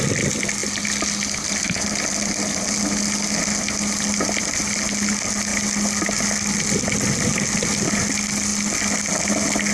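Underwater crackling of zooplankton, tiny shrimp-like animals with pincers: a dense, steady crackle of fine ticks over a hiss. A steady low hum runs underneath.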